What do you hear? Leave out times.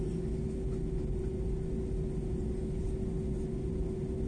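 Cabin noise of an Airbus A320neo taxiing, heard from a window seat: its Pratt & Whitney PW1127G geared turbofans running at taxi power, a steady drone with a constant hum over a low rumble.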